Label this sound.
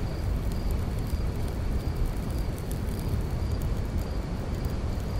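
cricket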